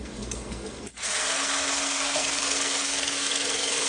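Corded hand blender with a whisk attachment whipping heavy cream in a glass: a steady electric whir with a held tone, coming in much louder about a second in.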